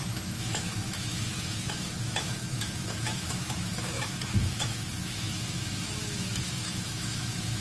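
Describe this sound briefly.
Food sizzling on a hot teppanyaki griddle while metal spatulas scrape and click against the iron plate, turning bean sprouts and vegetables.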